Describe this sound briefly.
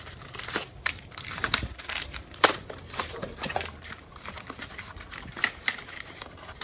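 A small cardboard box being opened and unpacked by hand: irregular taps, scrapes and crinkling of cardboard and plastic packaging.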